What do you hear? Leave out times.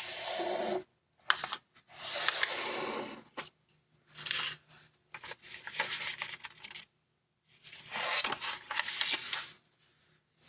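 Origami paper handled and creased by hand: rustling and rubbing as it is folded, pressed flat and opened back out, in several bursts with short pauses between.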